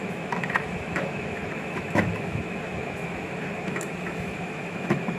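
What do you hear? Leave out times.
Light clicks and scrapes of RCA plugs being pushed into a set-top box's audio-video sockets as the cables are handled, over a steady background hum with a faint high tone.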